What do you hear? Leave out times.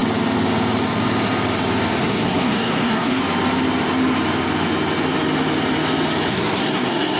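UD Quester heavy truck's diesel engine labouring at low speed up a steep hairpin climb, a steady low drone that grows fuller and louder as the truck comes up the bend and passes close by.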